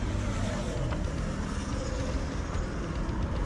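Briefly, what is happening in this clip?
Steady road traffic on a multi-lane avenue.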